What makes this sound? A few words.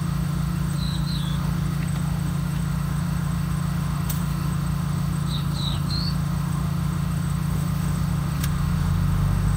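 beeping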